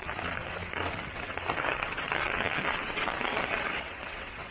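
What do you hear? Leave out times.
Heavy rain falling, a dense, even patter of drops that swells and eases a little.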